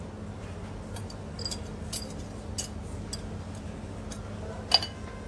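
Light clinks and taps of a utensil against a glass bowl and plate while sauce is spooned over salmon, with one sharper clink about four and a half seconds in, over a steady low hum.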